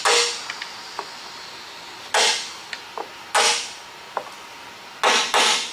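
Sharp taps of a hand tool on a 1967 Pontiac GTO's metal drip rail molding as it is worked off the rail's lip. Three quick taps come at the start, then single taps follow at uneven gaps of about a second.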